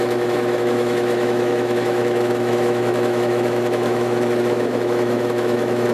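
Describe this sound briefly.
Drill press motor running at a steady speed, spinning a roll crimper as it is fed down onto a 12-gauge shotshell hull to roll-crimp the mouth; a loud, even mechanical hum.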